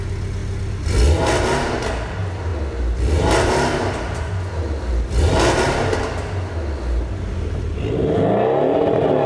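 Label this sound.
car exhaust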